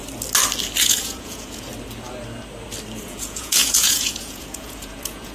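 Crisp fried fuchka shells being broken and crushed by hand. The crackling crunch comes in two bursts about three seconds apart.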